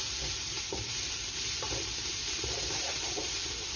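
Coriander leaves, garlic and onion sizzling as they sauté in a large stainless steel pot, stirred with a wooden spatula that gives a few light scrapes against the pot.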